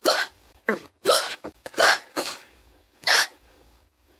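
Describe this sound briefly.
A woman hiccuping fast and repeatedly: about a dozen short, sharp hiccups, some in quick pairs.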